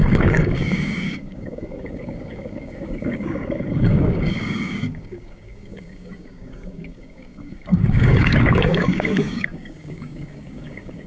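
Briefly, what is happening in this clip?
A scuba diver breathing through a regulator underwater.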